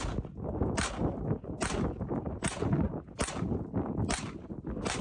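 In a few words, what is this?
pistol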